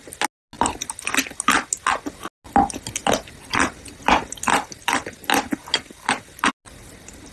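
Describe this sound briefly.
Close-miked ASMR chewing of a sweet treat.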